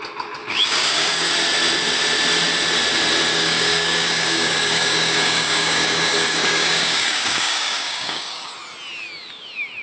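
Crown CT10128 600 W corded impact drill boring a 10 mm bit through a block of wood. It starts abruptly about half a second in and runs at steady speed for about six seconds. Then it is released and the motor spins down with a falling whine.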